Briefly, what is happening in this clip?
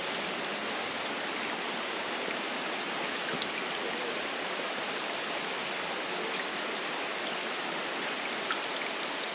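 Shallow rocky brook trickling over stones: a steady, even rush of running water with scattered small drips and ticks, and one sharp click late on.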